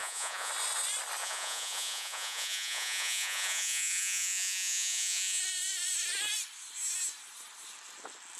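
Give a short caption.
Twin .26 nitro engines of a Hot Bodies Lightning GTX2 RC model running at speed on grass.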